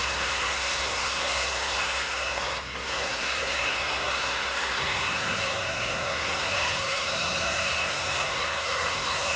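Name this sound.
hair dryer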